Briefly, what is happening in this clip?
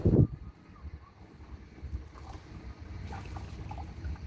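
Wet string mop being worked in a plastic bucket of water.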